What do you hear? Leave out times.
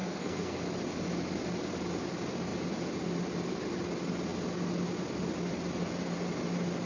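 Steady drone of running industrial machinery, with a constant low hum throughout.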